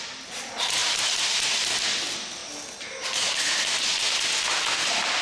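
Airsoft guns firing rapid bursts in an arena walled with plywood: a burst about half a second in and a longer one from about three seconds in, each a dense rattle of fast clicks.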